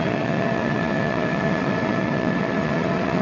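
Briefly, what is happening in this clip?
Eurocopter EC130 helicopter in flight, heard from inside the cabin: a steady rush of turbine and rotor noise with a constant high whine.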